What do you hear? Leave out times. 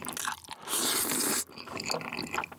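Close-miked eating of creamy spicy tteokbokki with linguine and bacon.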